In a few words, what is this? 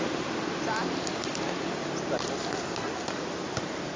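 volleyball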